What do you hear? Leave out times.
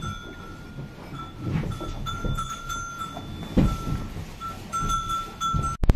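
A calf drinking water from a plastic bucket: soft, irregular slurping and sucking.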